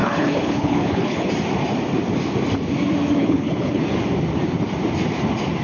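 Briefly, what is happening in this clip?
Electric multiple-unit (EMU) local train passing at speed close by, wheels clattering over rail joints under a loud, steady rush.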